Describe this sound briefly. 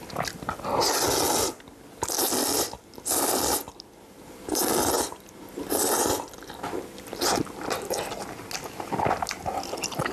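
Close-miked eating of spicy noodle soup: steady wet chewing and small slurps.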